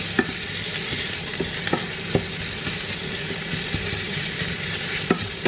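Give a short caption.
Chopped garlic and red onion sizzling in hot oil in a stainless steel pot. A wooden spatula stirs them, knocking against the pot at irregular intervals.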